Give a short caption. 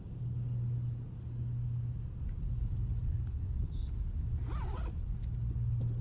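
A steady low motor drone, wavering slightly in pitch, over a constant low rumble.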